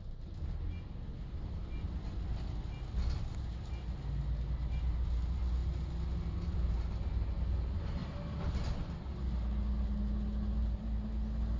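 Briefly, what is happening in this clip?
Optare Solo bus heard from inside the passenger saloon while driving: a low engine and road rumble with frequent small rattles and knocks.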